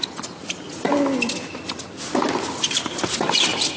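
Tennis rally on a hard court: four racket strikes on the ball about every second and a quarter, the last the loudest. One strike about a second in comes with a player's grunt that drops in pitch.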